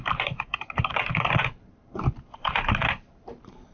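Typing on a computer keyboard: quick runs of key clicks in three bursts, the first and longest lasting about a second and a half, then two short ones.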